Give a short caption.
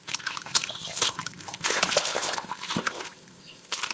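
A hooked smallmouth bass splashing at the surface of a river as it is landed and grabbed by hand.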